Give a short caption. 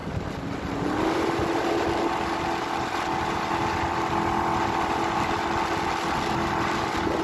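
Big-block Ford V8 of a jet boat running hard at full throttle, a steady sustained engine note.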